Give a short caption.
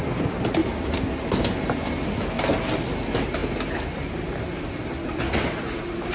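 Wheels of a rolling carry-on suitcase rumbling along the floor, with scattered knocks and clicks, over a steady low hum.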